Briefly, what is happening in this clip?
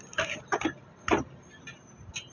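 Large kitchen knife chopping meat on a cutting board: about six irregular sharp knocks.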